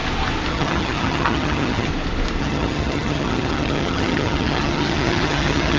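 Steady low rumble of a car on the road, its engine and tyre noise running evenly, with a few faint clicks.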